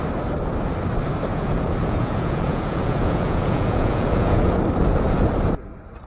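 Heavy wind rushing over the microphone of a motorcycle travelling at speed: a dense, steady roar with no clear engine note. It cuts off abruptly near the end, giving way to much quieter roadside sound.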